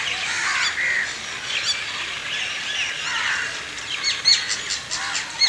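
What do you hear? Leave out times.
Crows cawing over a busy chorus of chirping birds, with calls following one another without a break.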